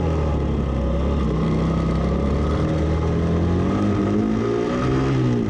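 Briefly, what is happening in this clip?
Suzuki GN125H's single-cylinder four-stroke engine running on the move, its pitch climbing and falling repeatedly as it accelerates and eases off.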